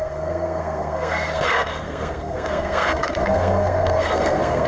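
Lada Niva 4x4 engine running at low revs as it crawls off-road. Sharp clicks and cracks come in the second half.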